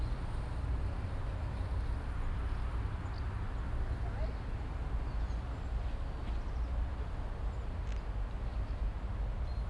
Würzburg, Deutschland - Würzburg, Mainwiesen, afternoon
At the meadows of the river Main at a warm summer afternoon. The constant sonorous traffic sound of the nearby riverdside street - passengers talking and walking by and a jogger passing by. The chirps of some birds in the trees.
soundmap d - social ambiences and topographic field recordings
24 July 2013, 18:00